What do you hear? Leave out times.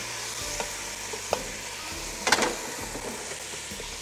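Chicken pieces frying in oil in a granite-coated pot, sizzling steadily.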